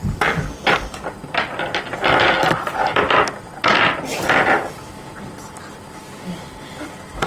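Small plastic counting-bear tokens clattering and sliding on a tabletop as they are scooped up in a few handfuls, then a few light clicks near the end as the dreidel is spun.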